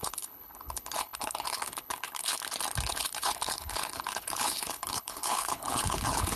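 Silver foil wrapper of a 2019 Panini Prime Racing trading-card pack crinkling and tearing as gloved hands rip it open. A dense crackle of many short rustles starts about a second in.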